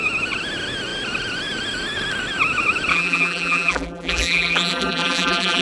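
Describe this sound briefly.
Electric motor and gears of an Axial radio-controlled truck whining as it drives through snow, the pitch wavering up and down with throttle and load.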